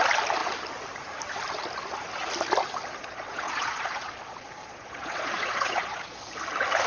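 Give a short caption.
Small waves washing over a fine-gravel shore.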